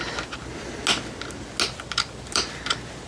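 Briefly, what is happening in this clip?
Fingers and nails working at the packaging of a makeup palette to open it by hand: a short crinkly rustle.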